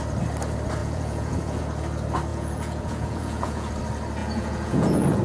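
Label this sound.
boat engine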